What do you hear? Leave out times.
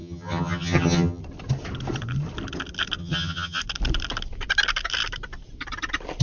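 Chickens clucking and calling.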